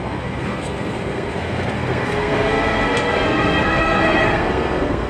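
Street traffic noise, steady throughout, with a long vehicle horn sounding from about two seconds in for roughly two and a half seconds.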